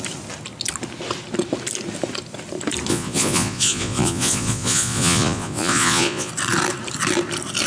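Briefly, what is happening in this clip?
Close-up biting and chewing of a crunchy orange snack stick.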